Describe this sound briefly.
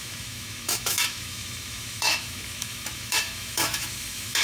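Sliced red onions and curry leaves dropping into hot coconut oil in an enamelled pot and sizzling, with a steady low hum underneath.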